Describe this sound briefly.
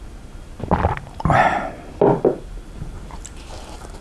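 Sipping coffee from a porcelain mug.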